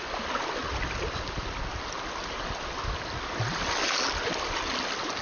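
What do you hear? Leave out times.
Shallow mountain freestone creek flowing over rocks, a steady rush of water.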